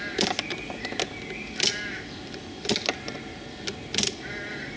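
A screwdriver blade knocking the push-on blade connectors of battery link cables off sealed lead-acid battery terminals one at a time: about five sharp metallic clicks, roughly one a second.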